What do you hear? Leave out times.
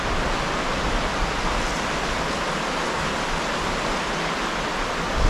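Steady, even rushing hiss of the outdoors.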